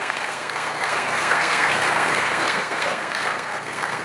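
Audience applauding, a steady clapping that swells slightly near the middle.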